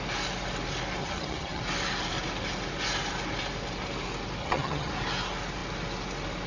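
Tomato sauce with dried fish and smoked meat sizzling in a frying pan as it is stirred with a wooden spatula, the hiss swelling and easing with the strokes. One sharp tap about four and a half seconds in.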